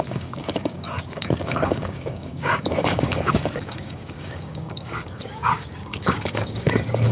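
A German Shorthaired Pointer shakes and tugs a rope toy: paws scuffle on dirt and there are quick irregular clicks and thuds, with panting.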